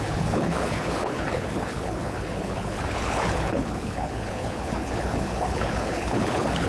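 Steady wash of sea water around a fishing boat's hull over the low rumble of the boat's engine.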